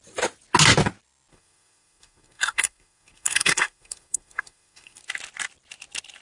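Mostly near silence, broken by faint handling sounds: a soft knock as a wooden board is set down, a sharper click a little under three and a half seconds in as the metal collar lock is placed on the wood, then light scratchy ticks of a pencil tracing around it.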